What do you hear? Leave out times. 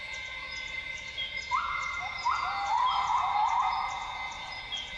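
Northern grey gibbons (Hylobates funereus) singing.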